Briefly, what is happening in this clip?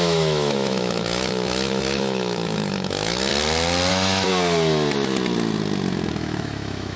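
Kawasaki mini dirt bike engine revving hard.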